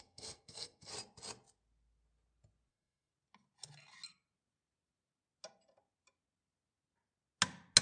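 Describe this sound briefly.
Rusty metal parts of a mechanical coin bank clinking as they are handled and laid on a table, in quick runs of sharp taps.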